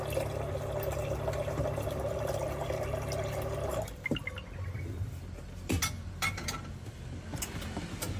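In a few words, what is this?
electric kettle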